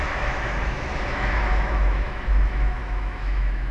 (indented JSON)
{
  "title": "A14, Lithuania, railway bridge over highway",
  "date": "2020-02-17 14:00:00",
  "description": "abandoned railway bridge over highway. omni mics and LOM geophone",
  "latitude": "55.46",
  "longitude": "25.57",
  "altitude": "127",
  "timezone": "Europe/Vilnius"
}